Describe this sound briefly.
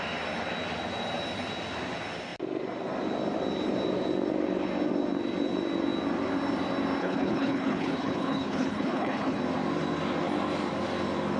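Eurocopter EC225LP Super Puma helicopter flying past: the steady noise of its twin turboshaft engines and rotors.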